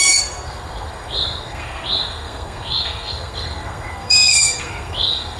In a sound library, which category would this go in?
Soundscapes > Nature